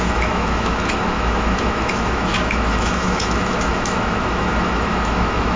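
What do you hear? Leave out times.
Someone eating crisp fried dried fish (tuyo) and rice with bare fingers: soft scattered clicks and crunches of picking at the fish and chewing, over a steady low hum.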